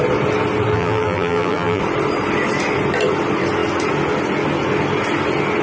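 Spatula stirring a thick potato-and-spinach curry in a kadai, with a couple of light scrapes and taps against the pan about two and a half seconds in, over a steady background hum.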